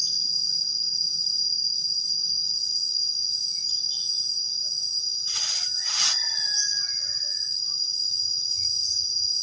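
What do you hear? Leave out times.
Steady high-pitched chorus of crickets or other insects.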